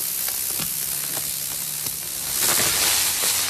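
Helicopter firework spinning on the ground, giving a steady hissing fizz with scattered sharp crackling pops, swelling briefly about two and a half seconds in.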